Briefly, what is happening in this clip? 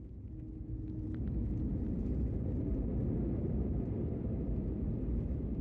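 Airbus A320-family airliner heard from inside the cabin during its landing roll-out: a loud, steady rumble of engines and wheels on the runway.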